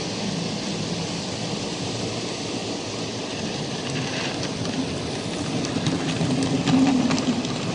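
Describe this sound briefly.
OO gauge model goods train running: the locomotive's motor and the wagon wheels rolling over the track make a steady rumble.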